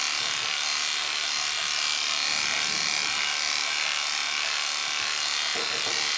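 Electric dog-grooming clippers with a guide comb running steadily as they shear through a poodle's wet, felted coat, which comes off in one piece.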